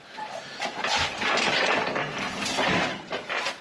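Steel engine hoist being wheeled up to the front of a pickup: metal rattling and clattering from the hoist's frame, chain and casters, with a louder clank near three seconds.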